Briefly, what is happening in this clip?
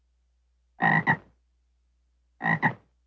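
Animal calls in two runs.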